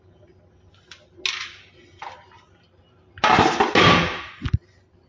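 Steel kitchen utensils and pots being handled: a few short clinks and knocks, then a louder clatter lasting just over a second past the middle, and one more knock near the end.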